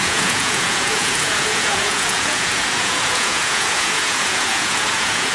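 Heavy thunderstorm rain pouring steadily, an even hiss with no break.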